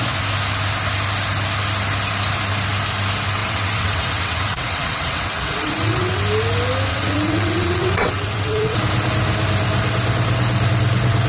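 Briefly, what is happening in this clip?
Ground beef and diced onion sizzling in a frying pan while being stirred.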